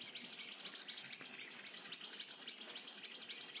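Toy ball squeezed so that it chirps: a rapid, even run of high chirps, about six a second.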